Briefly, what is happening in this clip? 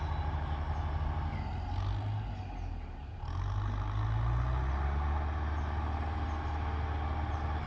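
Kubota M6040SU tractors' four-cylinder diesel engines working under load. For the first part a single tractor runs steadily with a loud rushing, grinding noise over the engine as it drives through wet grass and mud.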